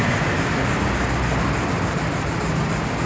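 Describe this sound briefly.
Sandpaper rubbed back and forth by hand over a wet, painted steel motorcycle fuel tank, a steady scratchy hiss: wet-sanding the paint to take out scratches.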